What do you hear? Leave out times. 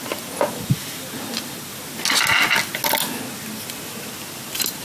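Scattered small metallic clicks and scrapes of pliers gripping and bending thin wire against a wooden stick.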